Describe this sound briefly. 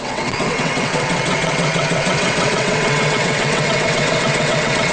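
Sailrite Ultrafeed walking-foot sewing machine stitching two layers of thin muslin.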